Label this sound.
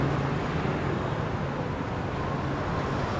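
road traffic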